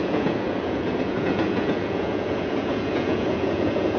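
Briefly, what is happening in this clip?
CN double-stack intermodal train passing: the steady rumble and clatter of steel wheels on the rails as the container-laden well cars roll by.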